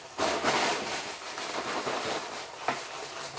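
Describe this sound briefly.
A spoon stirring and scooping through a bowl of Cinnamon Toast Crunch and Raisin Bran, with a crackling cereal rustle and the spoon clinking against the bowl. The rustle comes in two long spells.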